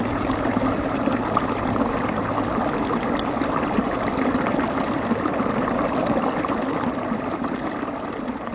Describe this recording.
In the farmland, Sound water, Very hot weather, Zoom H2n MS+XY